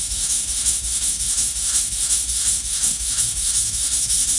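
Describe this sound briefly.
A steel sashimi knife blade being ground on coarse abrasive.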